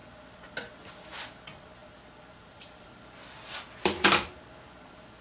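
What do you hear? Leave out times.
Scattered metal clicks and clinks from hands and a tool working on a rifle's steel action and barrel.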